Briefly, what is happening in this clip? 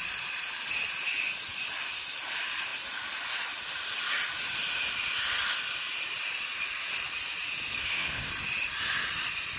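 Blue-Point gravity-fed blast gun hissing steadily as compressed air drives abrasive into the combustion chamber of a Ducati 900SS aluminium cylinder head.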